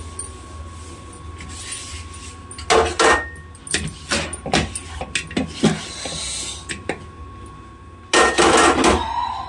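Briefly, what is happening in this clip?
Steel kitchen utensils and vessels clattering and clinking against a stainless steel gas stove and counter as they are handled and moved, in irregular knocks with several louder clatters.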